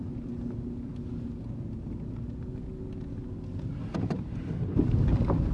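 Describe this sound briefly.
Toyota 4Runner driving down a rough dirt trail. A steady engine hum comes first.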